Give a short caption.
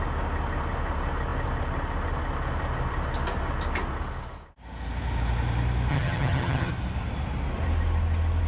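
Peterbilt semi-truck's diesel engine running steadily with a deep rumble.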